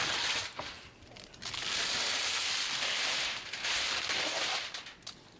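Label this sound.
aluminum foil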